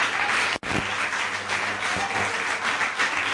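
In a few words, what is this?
applause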